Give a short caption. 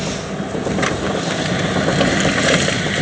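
John Deere 6155R tractor's six-cylinder diesel engine running steadily under load while powering a Keenan side-discharge spreader that is flinging manure. The level swells and dips as the rig moves across the field.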